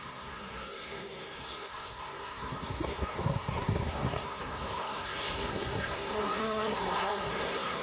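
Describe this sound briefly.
Small petrol engine running, its pitch wavering up and down with the throttle.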